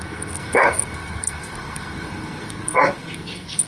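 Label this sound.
dog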